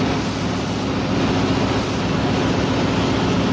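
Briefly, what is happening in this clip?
Ship's engine-room machinery running with a loud, steady drone and hum.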